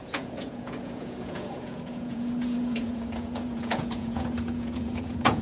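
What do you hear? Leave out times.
A baby stroller being pushed into an elevator, its wheels rolling and knocking over the door sill, with scattered clicks and a steady low hum.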